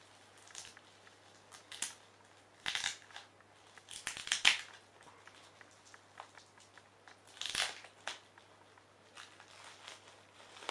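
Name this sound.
plastic bag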